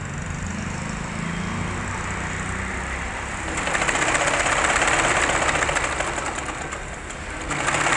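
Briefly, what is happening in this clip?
Industrial sewing machine stitching heavy PVC tarpaulin in two runs.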